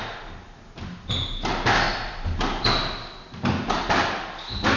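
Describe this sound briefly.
Squash rally.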